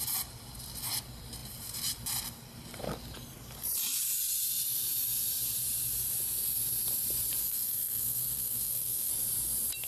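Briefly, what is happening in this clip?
Overheated battery cells venting inside a toaster oven.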